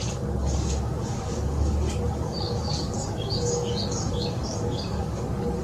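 European pied flycatcher singing: one quick phrase of short, high notes stepping up and down, starting about halfway through, over a steady low background rumble.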